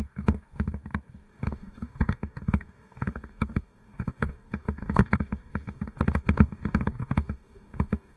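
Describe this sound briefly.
Raleigh Mustang Elite bicycle rattling over a rough, stony path: rapid, irregular clatter and knocks, heavier in bursts, over a faint steady whine.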